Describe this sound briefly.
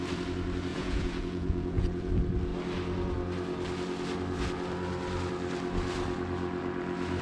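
A steady motor hum with several level tones, running without change.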